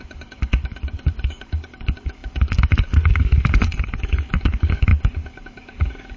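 Dirt bike running, heard through a helmet-mounted camera, with many sharp knocks and rattles throughout.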